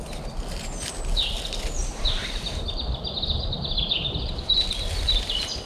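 A small songbird singing one long, high, wavering warble of about four seconds, starting about one and a half seconds in, over a low steady background rumble.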